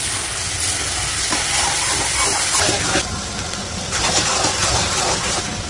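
Salted hilsa and Malabar spinach leaves sizzling in a hot wok, with a spatula stirring and scraping through them against the pan.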